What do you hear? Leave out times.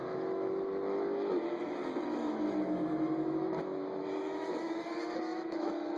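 Endurance race cars' engines at full throttle passing one after another, each engine note dropping in pitch as the car goes by. Between passes the engines of other cars around the circuit run on continuously.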